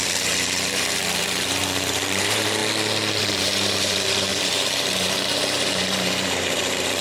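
Tractor engines running at low, steady speed while the tractors move the weight-transfer pulling sled, a steady low hum that shifts slightly in pitch now and then.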